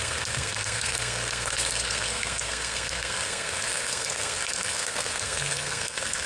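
Giant spiders deep-frying in hot oil in a wok, a steady sizzle dotted with frequent sharp crackles and pops.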